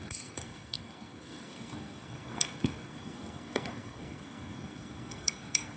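Steel nail clippers cutting a fingernail: one sharp clip about a third of a second in, then several fainter metallic clicks.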